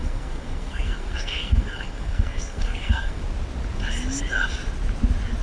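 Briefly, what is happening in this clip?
Soft whispering voices in short, scattered phrases, with a few low knocks underneath.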